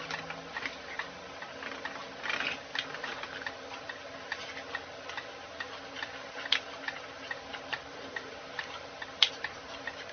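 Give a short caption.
Light, irregular clicks and taps of plastic bottle-top wheels, wooden skewer axles and card being handled and fitted together by hand, over a faint steady hum.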